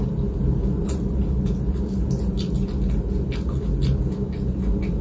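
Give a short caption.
Eating sounds: chewing with soft wet smacks and small mouth clicks at irregular moments as food is taken by hand and chewed, over a steady low hum.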